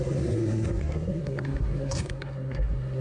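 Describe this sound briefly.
Ski-Doo Expedition SE 900 Turbo snowmobile's turbocharged three-cylinder four-stroke engine running under way, its pitch rising and falling over and over as the throttle is worked.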